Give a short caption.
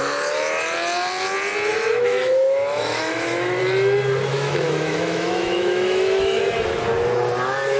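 Ferrari sports cars accelerating hard away one after another, the engines revving up through the gears: the pitch climbs again and again and drops sharply at each upshift.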